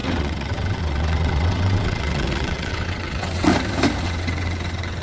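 Diesel engine of a JCB 3DX backhoe loader running steadily while its front bucket tips soil and stones into a tipper trailer, with two sharp knocks about three and a half seconds in.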